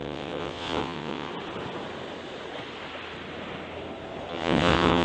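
Surf surging and washing over shoreline boulders in a continuous rush, with a small surge about half a second in and a louder wave breaking about four and a half seconds in.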